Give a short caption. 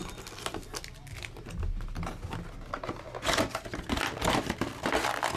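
Plastic shrink wrap being slit, torn and peeled off sealed trading-card boxes, crinkling and tearing in irregular bursts.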